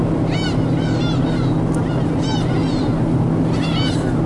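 Gulls calling in quick groups of short, arched squeals as they crowd in to be hand-fed, over a steady low rumble.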